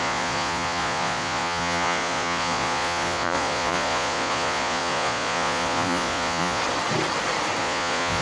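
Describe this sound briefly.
Steady hiss of a pot of layered vegetables and cabbage cooking on a gas stove.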